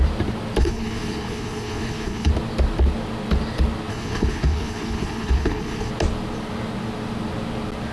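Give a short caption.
Computer keyboard keys tapped in short, irregular runs of clicks, over a steady low hum.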